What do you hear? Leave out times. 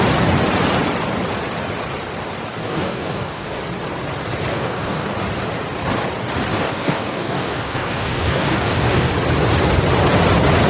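Ocean surf.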